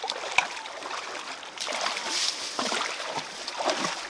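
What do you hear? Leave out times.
Water splashing and sloshing irregularly as hands and feet move through a shallow rocky stream, over the steady rush of the flowing water.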